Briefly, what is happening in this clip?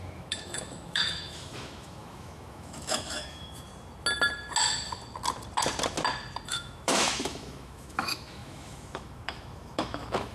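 Heavy steel bearing-puller cups, collars and adapters clinking and clanking against each other and a steel workbench, in many separate sharp knocks, each with a brief metallic ring, as the puller is fitted over a differential pinion gear to pull its bearing.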